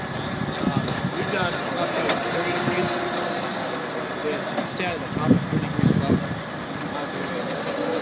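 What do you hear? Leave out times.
Indistinct voices of several people talking, with no clear words, over a faint steady hum.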